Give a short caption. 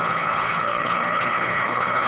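Sodi RX250 rental kart engine heard from the onboard camera, its pitch rising and falling as the kart speeds up and slows through the corners.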